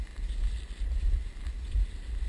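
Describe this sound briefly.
Wind buffeting the microphone of a camera carried by a moving skier, a gusting low rumble.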